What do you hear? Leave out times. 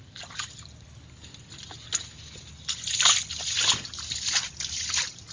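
Hands digging and scooping in wet, sloppy mud.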